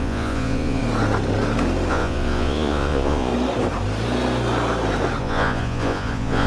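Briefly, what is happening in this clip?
BMW GS boxer-twin motorcycle engine revving up and down under load as the heavily loaded bike is worked up a steep, slippery dirt trail with traction control switched off.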